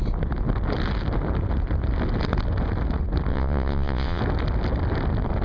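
Steady, loud wind rush over the microphone of a camera taped to a flying RC plane, mixed with the plane's own running noise.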